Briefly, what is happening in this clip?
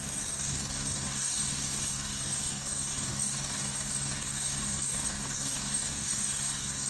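Helicopter running on the ground with its rotor turning, a steady high whine over a low, even drone.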